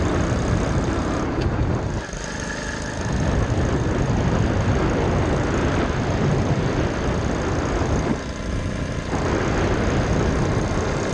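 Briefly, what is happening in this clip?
Small gas engine of a custom motorized bicycle accelerating.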